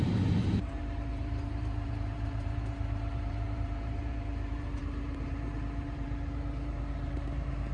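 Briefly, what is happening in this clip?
Farm machinery's engine running steadily with an even hum and low rumble.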